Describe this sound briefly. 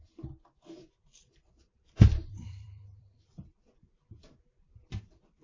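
Metal chassis of a Behringer mixing desk being handled and set down on a workbench: a few sharp clunks.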